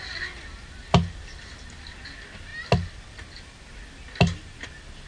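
Three sharp knocks with a dull thud, evenly spaced about a second and a half apart.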